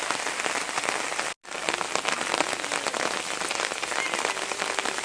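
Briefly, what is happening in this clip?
Steady rain falling, a dense patter of individual drops.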